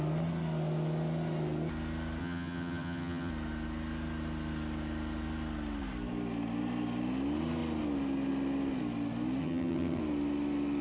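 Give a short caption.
Heavy equipment's diesel engine running steadily at working speed, its pitch sagging and recovering a few times as the load on it changes.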